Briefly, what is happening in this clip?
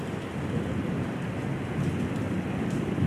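Heavy rain pouring down.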